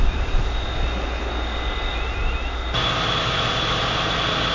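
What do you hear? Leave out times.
Gusty wind rumble with a few short chirps.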